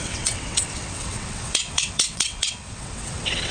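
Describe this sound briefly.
Metal forks clinking against a ceramic plate: a few scattered clicks.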